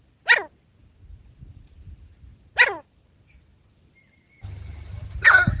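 Grey francolin calling: three short, sharp notes about two seconds apart, each falling quickly in pitch, the last the loudest. A low rumble runs under the last call.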